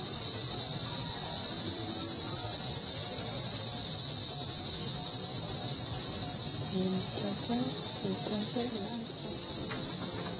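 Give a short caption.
Steady, high-pitched chorus of insects.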